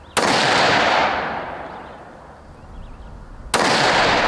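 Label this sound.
rifle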